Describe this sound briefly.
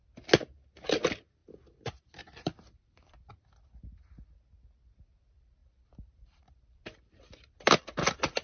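A clear plastic VHS clamshell case being handled: clicks, snaps and knocks of the plastic case and the tape inside.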